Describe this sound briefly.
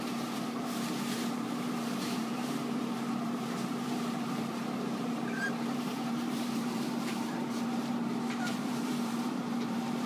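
Cavalier King Charles Spaniel puppies rustling through shredded-paper bedding, with a few brief, faint high squeaks from the puppies, over a steady low hum.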